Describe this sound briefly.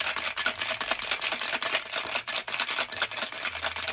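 Ice cubes rattling hard inside a stainless-steel cocktail shaker, shaken vigorously without pause to chill the drink.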